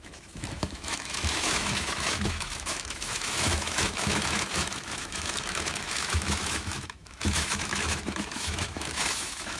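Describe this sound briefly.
Tissue paper crinkling and rustling as a trainer is lifted out of its cardboard shoebox. A light knock comes first.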